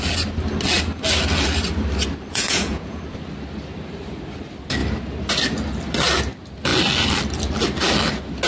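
A metal mesh strainer scraped and tapped over a glass bowl as wet sago pearls and soaked seeds are knocked out of it, with one sharp clink about two and a half seconds in and a run of short scraping strokes in the second half.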